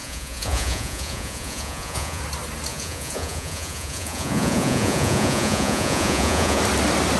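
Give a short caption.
Istobal M9+ rollover car wash rubbing its rotating brushes over the car to work in the sealant, with water and brush strands drumming on the body in a dense, rain-like hiss.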